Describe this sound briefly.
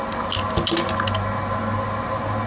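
Snap-off utility-knife blade cutting through soft glycerin soap, giving scattered crisp clicks and crackles at irregular intervals as the layers give way, over a faint steady hum.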